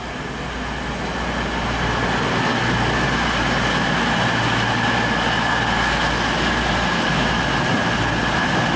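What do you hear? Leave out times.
Class 222 Meridian diesel multiple unit running in along the platform, its underfloor diesel engines and wheels making a steady high whine over a low engine note.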